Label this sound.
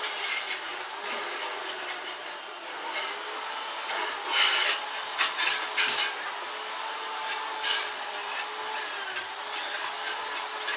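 grinder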